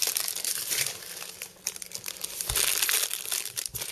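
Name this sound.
plastic wrapper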